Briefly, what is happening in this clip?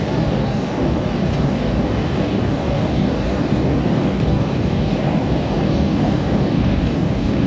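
Airbus A320 cabin noise in flight: a steady low rush of engines and airflow heard from a window seat inside the cabin, with a faint steady whine on top.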